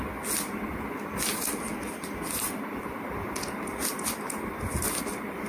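Stickerless plastic 3x3 Rubik's cube being turned by hand: a run of faint, irregular clicks and clacks as its layers are twisted round in quick succession.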